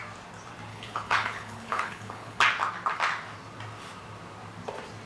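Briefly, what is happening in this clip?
Plastic cones and wooden pieces of a dog puzzle board knocking and clattering as a dog noses at them, in irregular clusters of knocks. A steady low hum runs underneath.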